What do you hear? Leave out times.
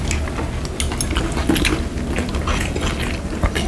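Chopsticks and spoons clinking and tapping against brass tableware and cups during a meal, in irregular clicks and knocks.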